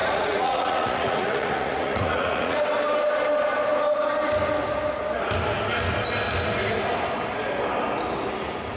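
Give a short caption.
A basketball being dribbled on a hardwood court in a large gym, with players' and spectators' voices calling out over it.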